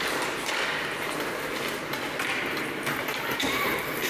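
Ice hockey play: skate blades scraping and carving on the ice, with a few sharp clacks of sticks on the puck.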